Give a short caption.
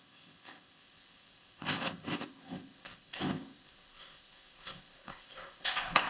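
Scattered short scrapes and rustles as a rod pokes dry grass nesting out of a squirrel's nest tucked under a tractor cab's roof edge, the rod rubbing and knocking against the cab.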